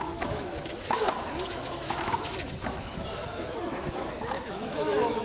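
Big rubber handball being slapped by hand and bouncing off the concrete wall and floor: a few sharp hits in the first half, over indistinct chatter of onlookers' voices.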